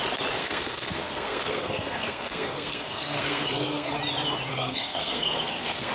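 Hounds and their handler pushing through tall dry grass on a leash: grass rustling and scattered footsteps and stalk snaps. About two and a half seconds in, a faint low hum with a wavering high chirp over it comes in for roughly two seconds.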